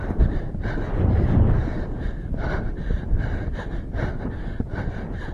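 Horse cantering and blowing out a breath in time with its strides, a little over two breaths a second, with the muffled beat of its hooves and wind on the microphone.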